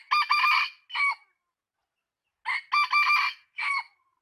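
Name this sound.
junglefowl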